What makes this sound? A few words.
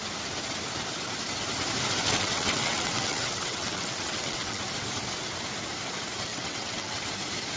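waterfall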